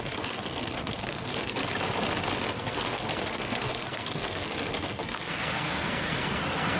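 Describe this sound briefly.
Heavy thunderstorm rain drumming on a car's roof and windscreen, heard from inside the car as a dense, fast patter.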